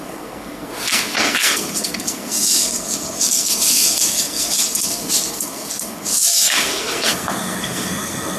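Handling a plastic seasoning shaker over a pan of food: a few sharp clicks, then light shaking and sprinkling, with a louder shake about six and a half seconds in.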